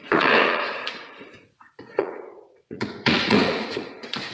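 Claw hammer driving nails into a new pine stair tread: about five sharp blows with a ringing tail after each, the loudest about a third of a second in and two close together about three and a half seconds in.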